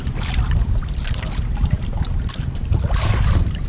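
Wind buffeting the microphone over water sloshing against a small outrigger boat, with a few faint knocks.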